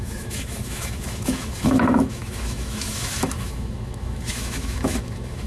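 Plastic oil drain pan being slid and nudged into place on paper under a car, with light rubbing and clicks and one louder bump about two seconds in.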